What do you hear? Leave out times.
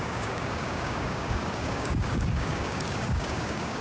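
Steady rushing noise of stormy weather.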